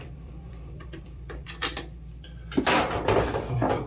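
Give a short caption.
Handling of a dryer's plastic control console: a few light clicks.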